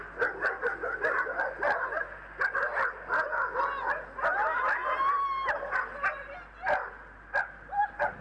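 A pack of stray dogs barking in rapid, overlapping volleys at a person, with one long rising cry about halfway through; the barking thins out near the end.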